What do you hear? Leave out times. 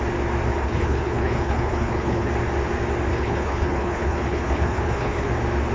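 Compressed-air paint spray gun hissing steadily while spraying primer, over a steady low fan hum.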